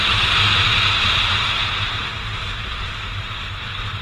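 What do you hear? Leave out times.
Wind rushing over the microphone of a camera carried by a paraglider pilot in flight, a steady noisy buffeting.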